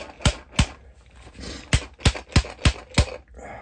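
Glass jar of colonized grain spawn slapped hard against a gloved palm to break up the mycelium, sharp smacks about three a second in two runs with a short pause after the first second. Loose grain rustles inside the jar between the runs.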